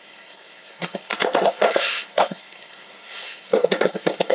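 Typing on a computer keyboard: a quick run of keystrokes starting about a second in, a pause, then a second run near the end.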